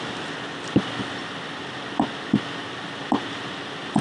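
Computer mouse clicking: six short clicks, irregularly spaced, two of them close together about halfway through.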